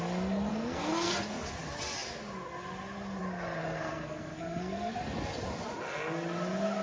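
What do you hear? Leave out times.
A drift car's engine revving up and down over and over as the throttle is worked through the slide, with tyres squealing and skidding on the tarmac.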